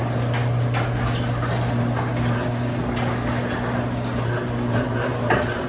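Electric garage door opener running steadily as the garage door closes, a low motor hum with occasional clicks and rattles from the door.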